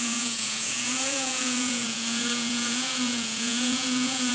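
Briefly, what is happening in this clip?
Jeweler's rotary handpiece spinning a fine bur against an 18k gold earring, its steady whine wavering in pitch.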